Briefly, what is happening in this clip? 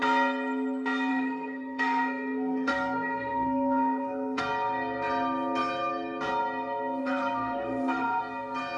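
Two church bells rung by hand with ropes, swinging and striking repeatedly with long ringing tones, the call to evening service.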